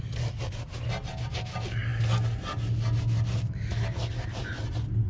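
A wheel brush scrubbing inside the barrel of a wet, soapy alloy wheel, with quick back-and-forth rubbing strokes that run on steadily. A steady low hum lies underneath.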